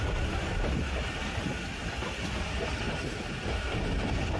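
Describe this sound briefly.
Passenger train running along the track, heard from aboard: a steady low rumble with the wheels clattering over the rails.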